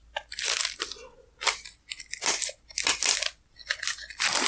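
Cellophane wrapper being picked at and torn off a new deck of playing cards: a run of short crinkling crackles that grows dense near the end.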